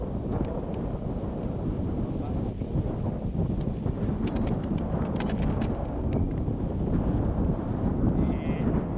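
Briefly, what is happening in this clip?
Strong wind buffeting the microphone of a camera riding on a moving kite buggy, giving a steady, loud rushing noise.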